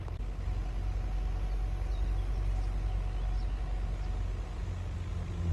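Tractor-driven crop thresher running steadily: a low, even engine drone with a faint steady whine above it.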